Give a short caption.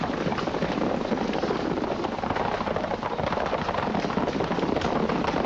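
Horses galloping on a dirt trail.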